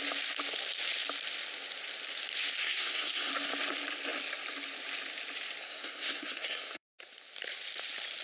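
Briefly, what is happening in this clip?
Crackling and rustling of dry leaf litter, twigs and grass being brushed and handled close to the microphone, many small crackles running together.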